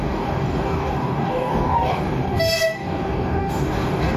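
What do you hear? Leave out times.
Skoda ChS7 two-section electric locomotive rolling slowly along the platform with a steady low rumble from its wheels and running gear.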